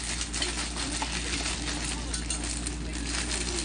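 Crinkling and crackling of a small plastic packet of screws being handled, over a steady low hum.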